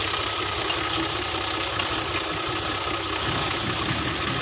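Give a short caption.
Fiat tractor's diesel engine running steadily, turning a flat belt that drives a tube-well pump.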